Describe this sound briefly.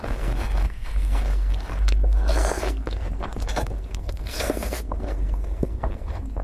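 Close-miked mouth sounds of eating braised pork knuckle: wet chewing, biting and smacking of skin and meat, a steady run of irregular clicks and smacks over a low, steady hum.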